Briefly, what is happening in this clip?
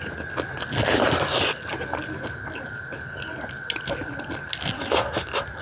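Close-up mukbang eating sounds: a mouthful of rice and chicken chilli being chewed with irregular wet clicks and smacks, with the soft scrape of fingers mixing rice on a steel plate. A faint steady high whine runs underneath.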